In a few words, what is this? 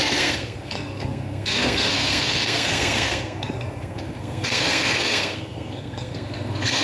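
impact wrench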